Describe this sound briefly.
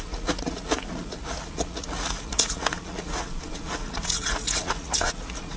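Close-miked biting and chewing of soft, powdery ice chunks dusted with matcha powder: many crisp crunches in quick succession.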